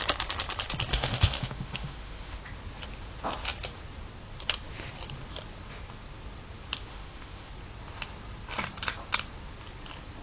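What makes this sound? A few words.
toy mouse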